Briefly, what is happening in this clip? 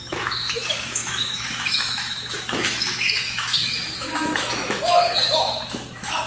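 Table tennis rallies: the ball clicking off paddles and the table in quick exchanges, with many separate knocks throughout, over indistinct voices in a large hall.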